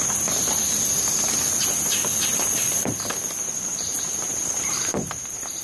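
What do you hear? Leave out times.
Steady high-pitched insect drone, with water drops pattering irregularly on broad leaves and a handful of louder drips close by.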